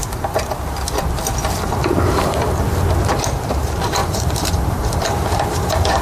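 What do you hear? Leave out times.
Light metallic clicks and rattles of a used exhaust clamp being worked by hand onto the rusty joint between the exhaust pipe and the rear silencer. The taps come irregularly.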